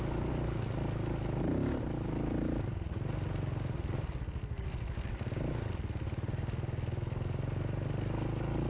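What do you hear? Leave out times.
Engine of a handlebar-steered off-road vehicle running under way.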